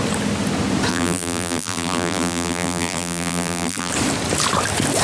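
Water running out of corrugated steel culverts into a river, a steady wash, with a low hum that fades about two-thirds of the way through and a few short, sharp sounds scattered through it.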